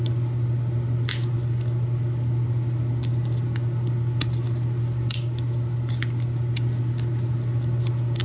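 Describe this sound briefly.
Lock pick ticking and scraping against the pins inside an American 1100 padlock held under tension, a pin-tumbler lock with serrated and spool pins.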